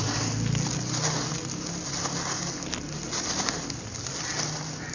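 A dry sand-cement chunk crumbling in the hand, gritty pieces and dust pouring onto a pile of loose crumbs in a dense patter of small ticks, a little louder in the first second.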